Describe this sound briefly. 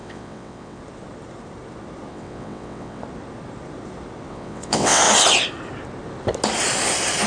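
Rowenta steam iron pressing a quilt seam.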